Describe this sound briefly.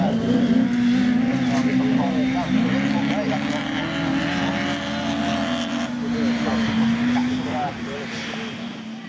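Several autograss racing cars' engines at full revs on a dirt track.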